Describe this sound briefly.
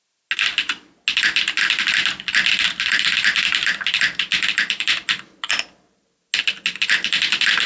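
Rapid typing on an Owlab Jelly Epoch custom mechanical keyboard fitted with "Black Popcorn" frankenswitches (Hyperglide black bottom housing, Kailh black stem, Alpaca top) on an FR4 plate, under GMK Maestro ABS keycaps.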